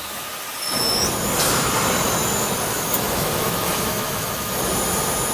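Cable tray roll forming line running, with steel strip feeding through the punching station as it punches the joint holes. A steady mechanical running noise comes in about half a second in and holds.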